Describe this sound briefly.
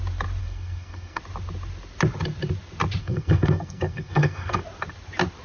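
Multimeter test probes and leads being handled at a heating wiring centre's screw terminal strip: irregular sharp clicks and taps of plastic and metal as the probes are placed on the terminals.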